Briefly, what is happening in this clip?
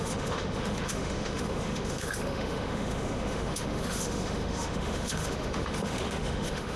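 Close-up chewing of a crispy breaded chicken nugget dipped in ranch.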